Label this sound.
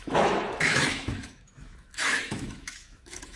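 metal clatter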